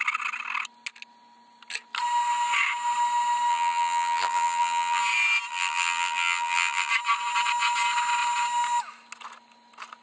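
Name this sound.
wood lathe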